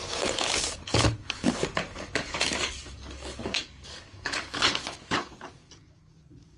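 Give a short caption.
Cardboard box being opened and brown kraft wrapping paper crinkling and rustling as the wrapped parcel is handled and unfolded.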